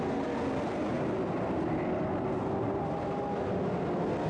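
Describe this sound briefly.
Several dirt-track stock race trucks' V8 engines running around the oval together. Their pitch rises and falls as the trucks pass and lap the track.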